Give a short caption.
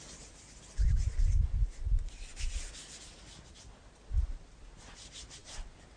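Hands rubbing and smoothing sugarpaste icing over a dome-shaped cake: soft rubbing strokes with a few dull low thumps as the palms press down.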